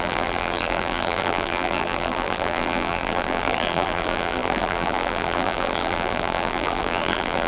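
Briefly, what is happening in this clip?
River water falling and flowing, a steady even rush.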